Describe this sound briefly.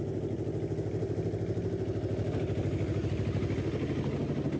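Miniature railway locomotive's engine running steadily.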